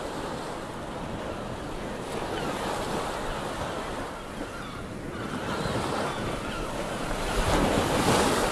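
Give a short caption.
Ocean surf ambience.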